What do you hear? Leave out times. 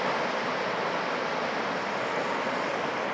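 Small sea waves washing up the beach and drawing back in a continuous rush of surf.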